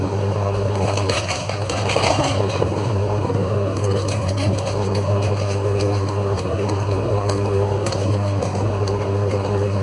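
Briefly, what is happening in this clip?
Steady fan hum from a kitchen appliance, with bursts of scraping and sharp clicks from a handheld grater grating hard cheese over a bowl of spaghetti.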